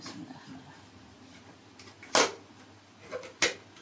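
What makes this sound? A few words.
food chopper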